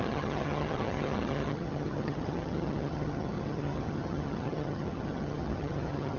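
Steady rushing of whitewater rapids pouring over rocks, a constant hiss-and-roar of churning water that turns slightly duller about one and a half seconds in.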